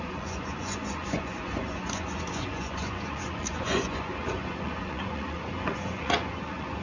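Serrated bread knife sawing through a loaf of banana bread: a quick run of short scraping strokes across the crust, followed by two soft knocks, one about four seconds in and one near the end.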